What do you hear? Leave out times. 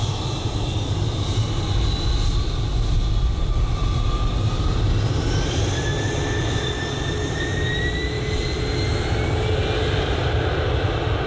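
Gulfstream business jet's twin turbofan engines running close by as it taxis, a steady roar with a high whine.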